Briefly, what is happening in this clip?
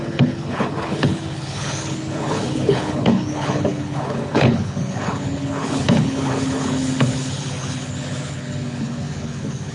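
Wooden drawer knocking and rubbing against a wooden coffee table frame as it is worked in and out of its opening.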